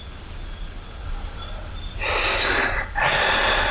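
A man breathing audibly between sentences: a strong, airy breath about two seconds in, followed by a softer breath near the end.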